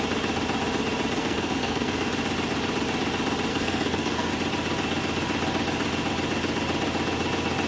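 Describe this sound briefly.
Small electric airless paint sprayer's pump running steadily with a fast even pulse, the spray gun held open into a bucket to purge water out of the hose until paint comes through.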